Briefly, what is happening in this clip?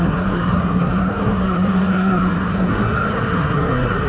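Street stock race car engine running hard at steady high revs, heard from inside the car's cockpit over the din of the cabin.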